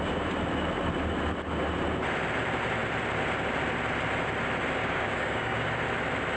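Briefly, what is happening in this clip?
Boat engine running steadily under way, heard from on board over wind and water noise.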